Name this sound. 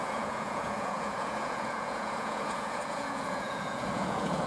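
freight train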